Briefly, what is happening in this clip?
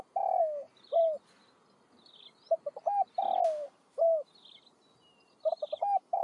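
Common wood pigeon cooing.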